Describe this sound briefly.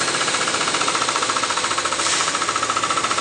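Excavator-mounted hydraulic breaker hammering at reinforced concrete in a fast, steady rattle, with the excavator's diesel engine running underneath.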